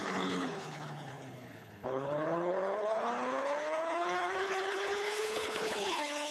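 A motor vehicle's engine revving: its pitch sinks, then climbs steadily for about four seconds as it accelerates, drops in one step like a gear change near the end, and holds steady.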